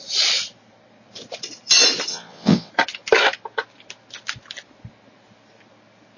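Small metal parts being handled on a tabletop: a short rush of noise, then a run of clinks, knocks and scrapes, and one sharp knock near the end.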